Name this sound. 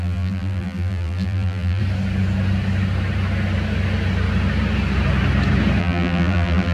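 engine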